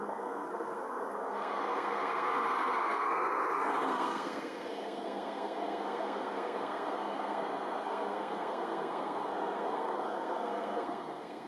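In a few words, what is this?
jet airliner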